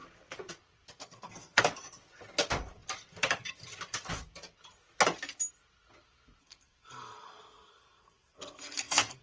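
Metal hand tools clinking and clattering while a ratchet and sockets are fetched, with a string of sharp knocks, several of them loud.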